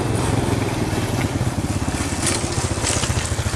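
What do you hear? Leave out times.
Small underbone motorcycle engine running as it rides past on the street.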